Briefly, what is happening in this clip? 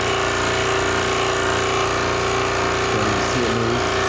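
DeWalt DW788 variable-speed scroll saw running, its motor and reciprocating blade giving a steady loud hum.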